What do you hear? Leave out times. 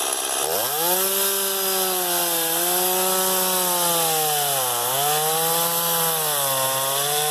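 STIHL MS 260 two-stroke chainsaw bucking a log into firewood rounds.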